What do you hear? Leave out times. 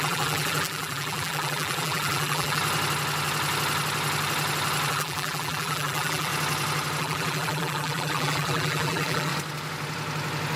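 Pneumatic-type napkin tissue paper folding machine running, giving a steady mechanical noise over a low hum.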